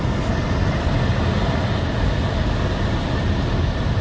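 Steady noise inside a car's cabin as the car creeps slowly into an automatic car wash bay, with no separate events.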